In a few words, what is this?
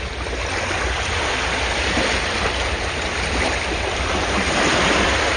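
sea waves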